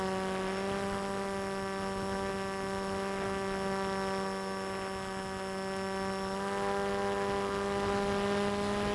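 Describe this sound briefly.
Model FPV airplane's motor and propeller running at a steady cruise throttle, a continuous hum whose pitch shifts slightly a couple of times, heard from the onboard camera with wind rushing over its microphone.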